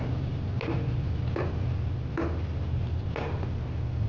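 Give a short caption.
Metal spoon tapping and scraping against the pot of a small electric cooker while pressing and stirring butter melting in oil, over a faint sizzle.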